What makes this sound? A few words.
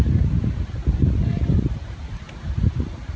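microphone rumble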